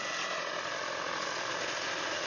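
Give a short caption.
Turbine-powered large-scale RC model of a Eurocopter H120 Colibri helicopter.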